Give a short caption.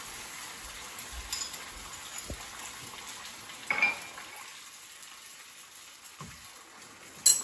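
Beaten eggs sizzling as they scramble in a frying pan over a gas burner, with a spatula stirring and scraping through them.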